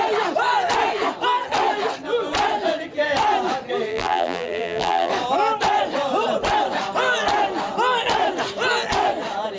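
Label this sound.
chest-beating crowd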